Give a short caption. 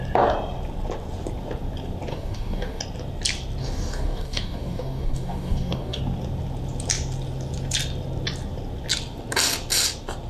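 Close-miked eating of boiled shrimp: chewing and crunching, with many short sharp clicks and cracks as the shells are peeled and bitten.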